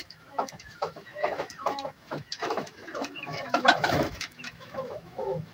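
A flock of Indian peafowl making faint, scattered short calls and clucks.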